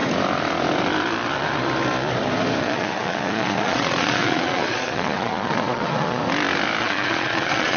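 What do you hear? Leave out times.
A field of motocross bikes running together at full throttle, a loud dense engine drone.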